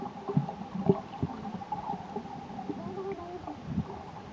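Muffled underwater sound of a snorkeler moving in the sea: water sloshing and gurgling with irregular dull knocks, heard through a submerged camera.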